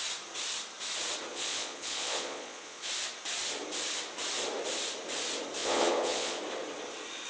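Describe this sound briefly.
Airless spray gun fed by a Graco Xtreme 45:1 sprayer, hissing in short repeated bursts as the trigger is pulled and released on each rapid pass of insulation coating.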